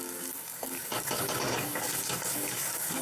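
An egg frying in coconut oil in a carbon steel pan: a steady sizzle with scattered crackling pops.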